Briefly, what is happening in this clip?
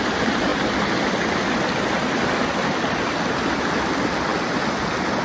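Rain-swollen mountain stream rushing and cascading over rocks below a small waterfall, a steady, even wash of water running high after days of rain.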